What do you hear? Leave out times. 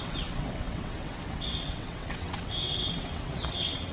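Outdoor rural ambience: a steady low rumbling noise.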